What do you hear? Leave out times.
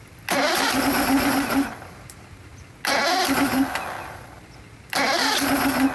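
Mercury 200 V6 two-stroke outboard on a cold start after three months sitting.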